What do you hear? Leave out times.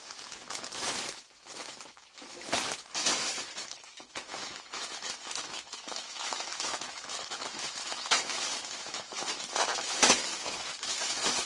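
Black plastic poly mailer crinkled and torn open by hand, a continuous rustle broken by sharp snaps and crackles.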